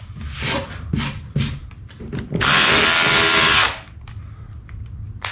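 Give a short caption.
Cordless impact driver fitted with a 1/4-inch drill bit, whining as it bores through plywood.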